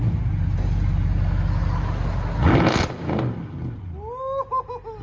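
Straight-piped exhaust of an Audi S7's 4.0 L twin-turbo V8, running loud and raspy. About three seconds in there is a quick throttle blip with a sharp crack, and then the engine eases back.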